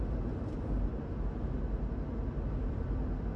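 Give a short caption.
A car cruising at highway speed, with steady road, tyre and engine noise.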